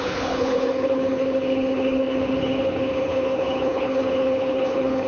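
Rhaetian Railway electric train running on the Bernina line: a steady whine over rolling wheel-on-rail noise, with a lower tone joining about half a second in.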